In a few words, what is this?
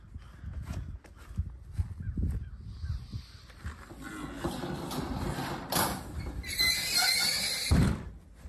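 footsteps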